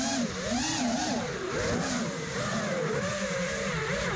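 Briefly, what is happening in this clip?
FPV racing quadcopter's electric motors whining, the pitch swinging up and down again and again as the throttle changes, over a rush of wind noise.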